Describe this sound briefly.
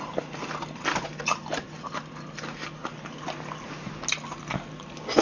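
Close-miked chewing and biting of food.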